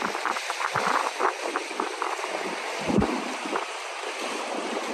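Small sea waves lapping and splashing against the boulders of a rock breakwater, in many short splashes, with one louder thump about three seconds in.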